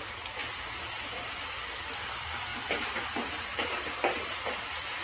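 Dough pieces frying in hot oil in a pan: a steady sizzle with scattered small pops and crackles.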